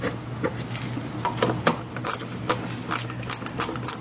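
Socket ratchet clicking as it turns out a 10 mm fastener, in short irregular strokes of about two or three clicks a second.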